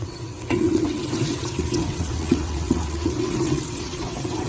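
Sliced onions frying in oil in a large aluminium pot, stirred with a wooden spoon: a steady sizzle with small crackles that starts suddenly about a second in.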